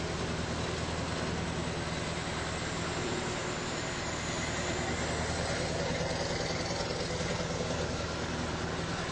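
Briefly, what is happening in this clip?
Car engine pulling steadily up a winding hill road, heard from inside the car over tyre and road noise.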